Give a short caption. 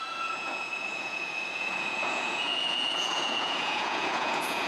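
R160 subway train pulling out of a station. Its traction motors whine in rising steps as it accelerates.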